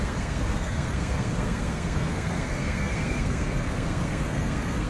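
Steady, deep rushing of a muddy flood torrent, heaviest in the low end.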